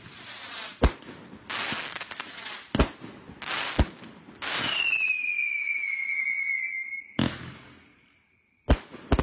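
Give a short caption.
A 138-shot firework cake with mixed 1.2- and 2-inch tubes, firing shot after shot.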